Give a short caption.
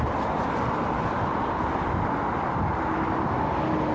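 Road traffic going by, with wind blowing across the microphone, as one loud steady rushing noise.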